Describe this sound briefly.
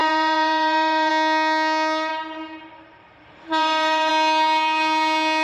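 WAP-4 electric locomotive's horn sounding loud, one steady note in three long blasts.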